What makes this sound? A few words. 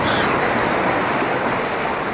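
waves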